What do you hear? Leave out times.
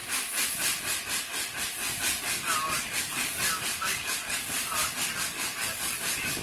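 LNER A4 Pacific 60009 'Union of South Africa', a three-cylinder steam locomotive, working along at speed, heard close up from its cab side.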